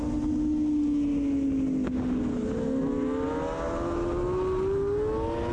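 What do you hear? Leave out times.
Kawasaki ZX-6R inline-four race bike engine at racing revs, its pitch climbing and falling again and again as it accelerates down straights and slows into corners. It is loud throughout, over a steady rushing noise.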